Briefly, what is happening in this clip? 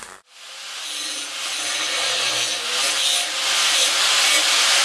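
Small angle grinder grinding on a wrought iron scroll clamped in a vice.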